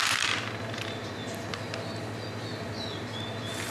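Dice thrown onto a wooden backgammon board: a quick clatter of several hits just after the start, followed by a few light clicks as checkers are moved. A faint, high, wavering chirp sounds in the background near the end.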